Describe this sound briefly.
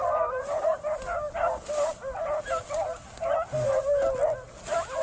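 A pack of beagles baying together on a rabbit's trail: many overlapping, wavering voices in a continuous chorus. Dry grass rustles and crackles against the microphone as the hunter wades through it.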